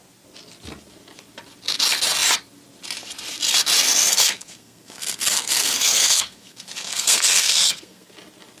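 Freshly sharpened steel wood chisel slicing through a sheet of paper in four separate cutting strokes, each a short papery hiss about a second long.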